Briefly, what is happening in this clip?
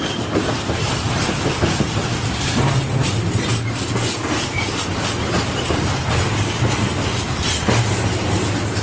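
Container freight train's flat wagons rolling past close by: a loud, steady rolling noise with the clickety-clack of the wheels over the rail joints and points.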